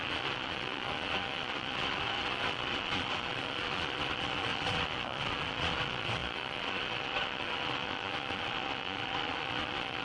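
Steady room hum and hiss, with faint rubbing as paint is worked onto a wall.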